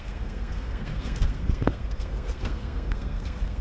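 Footsteps on cobblestone paving: irregular hard knocks, about two a second, over a steady low rumble.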